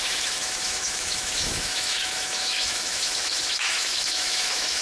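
Olive oil and margarine heating in a stainless steel pressure-cooker pot, sizzling and crackling steadily as the fat comes up to searing temperature. There is one sharp clack a little past the middle.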